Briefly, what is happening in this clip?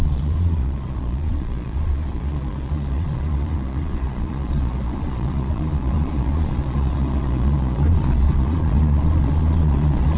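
Car driving along a road.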